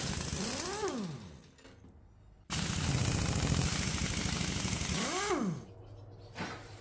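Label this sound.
cordless drill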